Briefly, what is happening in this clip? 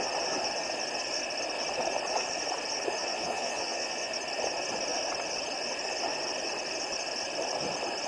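Steady chorus of night insects over a constant hiss, unchanging throughout, with no hippo calls.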